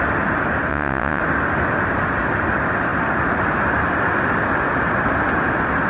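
Heavy storm rain pouring steadily onto a corrugated metal roof, a dense, even roar of rain.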